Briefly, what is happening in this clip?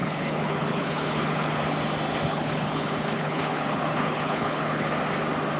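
SS8 electric locomotive pulling out at low speed with a train of 25G passenger coaches: a steady electric hum that grows louder as it draws near.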